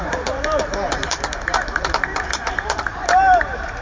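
Men's voices calling and talking across an open football pitch, with scattered sharp knocks in the middle and one loud call a little past three seconds in.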